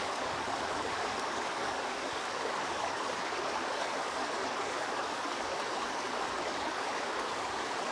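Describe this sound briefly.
Small forest brook running, a steady, even rush of water with no breaks.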